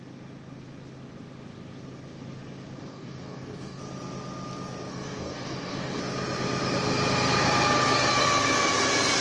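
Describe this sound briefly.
BNSF diesel freight locomotive approaching and growing steadily louder.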